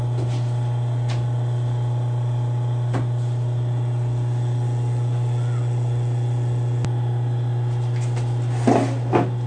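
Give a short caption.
Steady electric motor hum from an industrial sewing machine left running between stitches.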